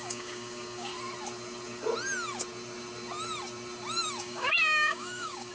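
Newborn Ragdoll kittens mewing: a series of short, thin, high-pitched mews, each rising and falling in pitch, about one a second, with one louder, lower and longer cry about four and a half seconds in. A steady low hum runs underneath.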